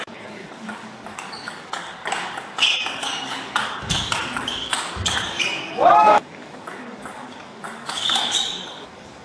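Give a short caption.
Table tennis rallies: the ball clicks sharply off the rubber-faced paddles and the table in quick back-and-forth exchanges.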